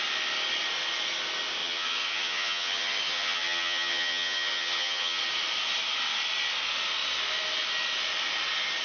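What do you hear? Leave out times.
Electric sheep-shearing handpiece running steadily with a high buzz as it cuts through a ram's wool.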